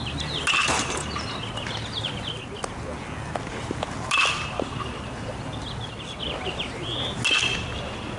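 Baseball bat hitting pitched balls three times, about three to three and a half seconds apart: each contact is a sharp crack with a brief ringing ping.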